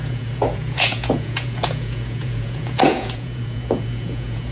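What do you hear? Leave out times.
X-Shot Tek 3 spring blaster being primed and fired again and again.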